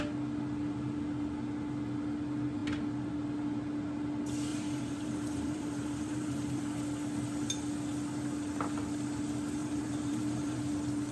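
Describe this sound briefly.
Kitchen range hood fan running with a steady, loud hum.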